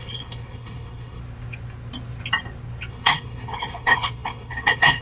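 Scattered light clicks and taps at an uneven pace, a few sharper ones in the second half, over a faint low hum.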